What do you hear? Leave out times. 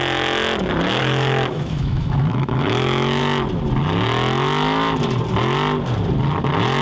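Formula Offroad buggy's engine revving hard and repeatedly under load as it climbs a steep dirt hill.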